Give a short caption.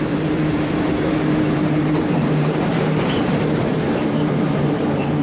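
PKP Intercity EP09 electric locomotive hauling a passenger train past.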